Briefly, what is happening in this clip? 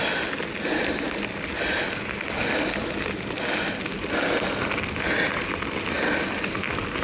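Mountain bike rolling over a dirt trail: tyres crunching over the ground and the bike rattling.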